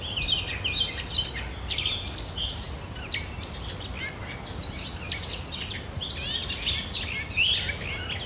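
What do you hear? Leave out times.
Many birds chirping and twittering continuously, their short calls overlapping.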